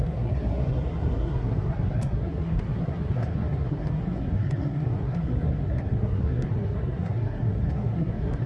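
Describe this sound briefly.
Steady road and engine rumble of a moving car, heard from inside the cabin.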